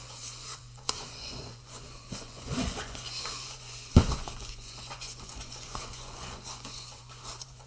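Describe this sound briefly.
Plastic packaging bag crinkling and rustling and fabric-covered panels shuffling as a folded collapsible trunk organizer is handled and opened out.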